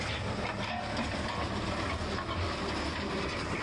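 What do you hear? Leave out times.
Engine of a 1999 Jessop three-wheel road roller running steadily, with a low, even rumble.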